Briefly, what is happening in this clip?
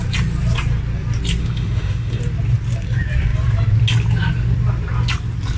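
Close-miked chewing and mouth sounds of a person eating grilled chicken and rice, with irregular wet clicks and smacks, over a steady low hum.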